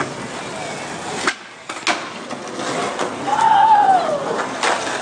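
Skateboard wheels rolling on asphalt, with a sharp pop and then a clack on landing about half a second later, and another clack near the end. In the middle a loud, drawn-out sliding tone rises slightly and then falls in pitch.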